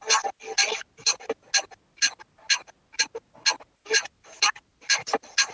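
Short scratchy strokes in an even rhythm, about two a second.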